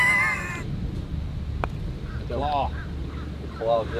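A putter strikes a golf ball once, a single short click about two seconds in. It is preceded by a loud high-pitched call at the very start, and short voice-like calls follow near the end.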